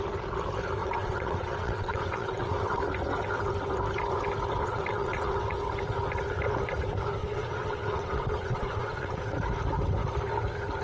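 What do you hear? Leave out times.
Aquarium water circulating and trickling steadily, with a steady hum beneath and small scattered ticks.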